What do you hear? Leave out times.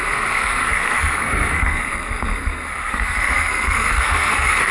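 Snowboard sliding and carving through snow, with wind buffeting the helmet camera's microphone as a low rumble.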